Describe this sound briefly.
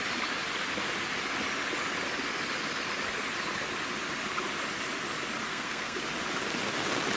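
Heavy rain pouring down.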